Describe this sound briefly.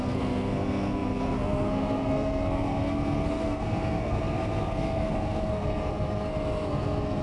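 Ski-Doo snowmobile's two-stroke E-TEC engine running at a steady cruising pace on a groomed trail, its pitch rising a little early in the ride, holding.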